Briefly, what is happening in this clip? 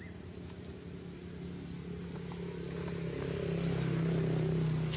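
A steady high-pitched insect drone over a low engine rumble from passing motor traffic.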